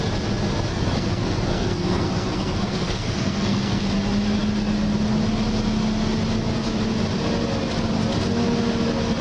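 Volvo B7LA / Wright StreetCar articulated bus heard from inside the passenger saloon while driving: steady diesel engine and road rumble, with a hum that rises slowly in pitch over several seconds and drops sharply near the end.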